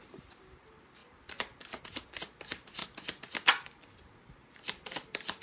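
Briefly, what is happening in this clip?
Tarot deck being shuffled by hand: three runs of rapid card flicks.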